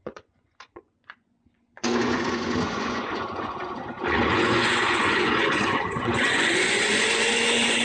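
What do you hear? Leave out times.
Oster BRLY07 reversible blender's motor blending green juice in its glass jar.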